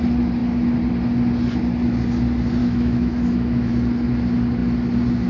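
Steady low mechanical hum with one strong unchanging tone over a low rumble, the running drone of a household machine such as room air conditioning.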